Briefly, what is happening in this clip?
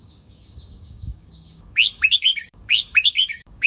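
Red-whiskered bulbul singing.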